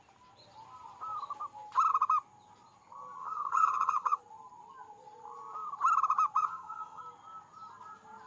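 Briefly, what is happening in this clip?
Zebra dove (perkutut) singing.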